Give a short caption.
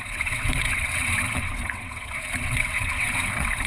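Racing single scull under way, heard from a camera mounted on its deck: a steady rush of water and hull rumble.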